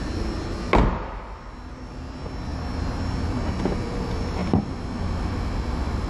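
A 2011 Lincoln MKZ's rear door shut with a loud thump about half a second in, then a sharp click a few seconds later as the push-to-open fuel filler door is pressed and pops open.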